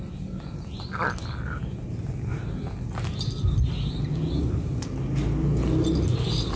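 Spotted wood owl feeding on a rodent on a leather falconry glove: small clicks, knocks and rustling as it pulls the prey apart, growing louder toward the end. A brief high chirp about half a second in.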